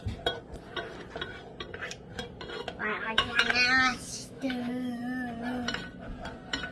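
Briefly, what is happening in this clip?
A spatula stirring oats in a pot, with repeated light clicks, knocks and scrapes against the pan.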